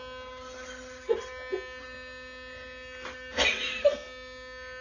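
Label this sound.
electric toothbrush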